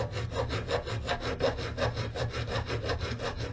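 A hand file rasping across the edge of an aluminium shotgun receiver in quick, even strokes, several a second. The file is worked with light pressure to cut a bevelled notch into the loading port.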